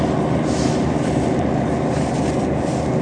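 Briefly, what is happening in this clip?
Steady low engine rumble with a faint hum.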